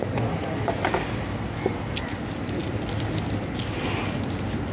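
Steady street background rumble, with a few light clicks and taps about a second in and again near two seconds.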